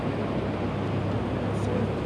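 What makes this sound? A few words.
boat motor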